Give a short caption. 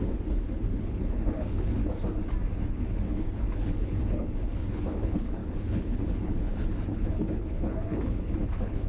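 A CNR sleeper train moving along the track: a loud, steady rumble and rattle of the running train.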